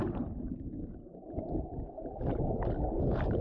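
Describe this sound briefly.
Water splashing from a person swimming.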